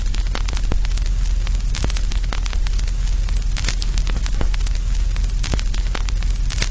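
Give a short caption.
Crackling static over a steady deep hum.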